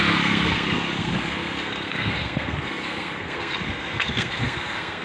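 Wind rushing over the microphone over the steady hum of a small vehicle engine while riding along, loudest at the start and easing off.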